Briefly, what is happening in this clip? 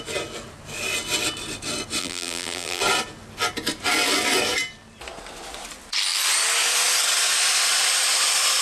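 A Ryobi angle grinder with a thin cut-off disc cutting through a steel flat bar, throwing sparks.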